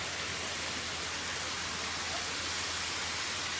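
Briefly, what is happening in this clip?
Steady rush of a heavy downpour and muddy flash-flood water pouring across the ground, an even hiss with a low rumble underneath.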